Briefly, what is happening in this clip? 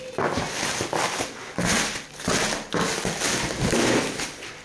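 Plastic packaging being handled: a black plastic bag and clear stretch wrap around a parcel of cardboard boxes, crinkling and rustling unevenly, with a sharper crackle now and then.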